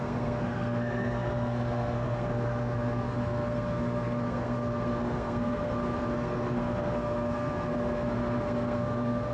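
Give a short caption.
Electric light rail train at a station platform, a steady electrical hum over a low rumble that holds one pitch throughout.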